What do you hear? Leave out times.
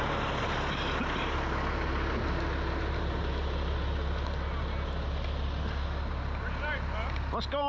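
Heavy-duty wrecker's diesel engine idling steadily with a constant low hum.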